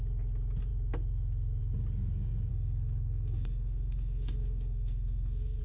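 Off-road 4x4's engine idling steadily with the vehicle standing still, a deep even rumble heard from inside the cab, with a few light clicks over it.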